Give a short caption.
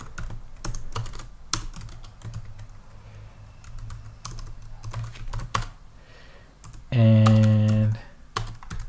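Computer keyboard typing in irregular runs of keystrokes as code is entered.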